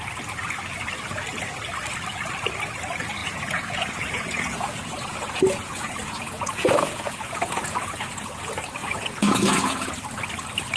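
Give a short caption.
Water trickling and dripping from a raised bamboo-framed lift net.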